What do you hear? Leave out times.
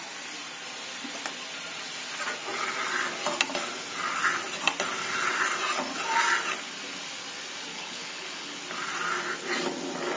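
Sugar syrup boiling in a kadai, stirred with a metal ladle.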